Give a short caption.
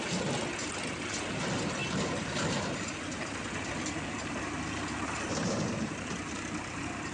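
Diesel farm tractor engines running with a backhoe loader working close by, and a few knocks and thumps as earth is loaded into a tractor trolley.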